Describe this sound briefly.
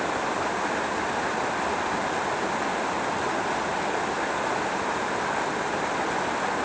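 Small waterfall pouring steadily onto rock and onto a person sitting in its flow, a constant, even rushing of water.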